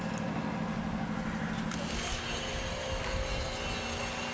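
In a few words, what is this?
engine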